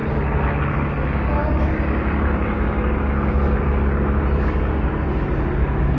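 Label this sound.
engine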